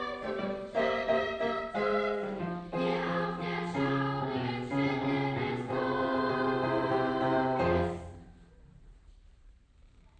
Weinmeisterstr., Freie Waldorfschule - 6.Klasse singt Glucks Orpheo
08.11.2008 10:45, Monatsfeier in Waldorfschule, 6.Klasse singt aus C.W.Glucks Orpheus & Euridice
Berlin, Germany, 8 November 2008